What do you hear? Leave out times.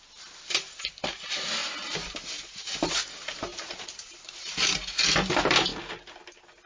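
Workshop handling noises: scattered clicks, taps and short scrapes as a steel tape measure is used on a wooden stool frame and put away.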